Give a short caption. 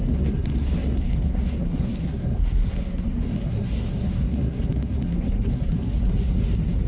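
Steady low rumble of engine and tyre noise heard inside a vehicle's cab while driving at road speed.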